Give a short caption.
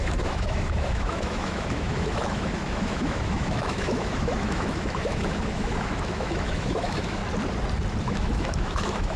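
Small waves lapping and washing against a rocky lakeshore, with wind buffeting the microphone in uneven gusts.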